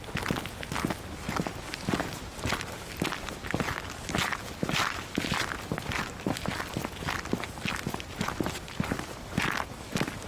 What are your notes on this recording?
special recording by Wojciech Kucharczyk for the project with Carsten Stabenow for Art Meetings Festival, Kiev, 2015. part 03/04. zoom H2.